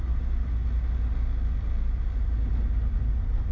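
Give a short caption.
Car driving along a tarred road: steady low rumble of engine and tyres.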